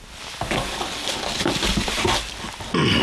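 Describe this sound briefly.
Rustling and a few light clicks and taps as cardboard and paper packaging and the items inside are handled.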